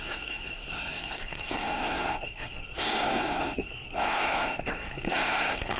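A man blowing by mouth into the valve of an inflatable sleeping pad to inflate it: a run of long breathy puffs about a second apart, starting about one and a half seconds in.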